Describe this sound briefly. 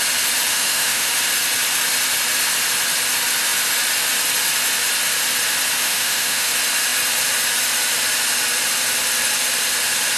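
Large band sawmill blade re-sawing a monkeypod slab lengthwise as the carriage feeds it through. It makes a steady, even hiss of blade in hardwood, with a faint machine hum beneath.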